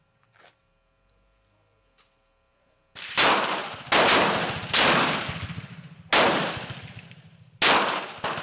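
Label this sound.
pistol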